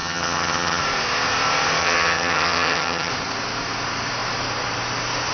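Car engine heard from inside the cabin as the car accelerates, over a steady hiss of road and wind noise; the engine note climbs, then drops about halfway through.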